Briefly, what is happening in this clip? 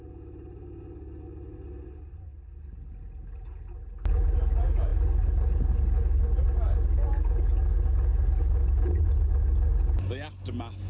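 A narrowboat's engine runs steadily.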